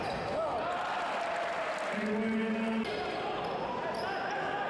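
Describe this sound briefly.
Indoor basketball arena: a crowd of spectators shouting and calling out, with a basketball being dribbled on the hardwood court.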